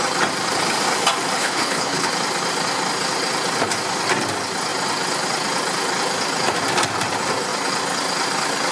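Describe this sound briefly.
Autocar ACX front-loader garbage truck's engine revving up and holding high while its lift arms work overhead.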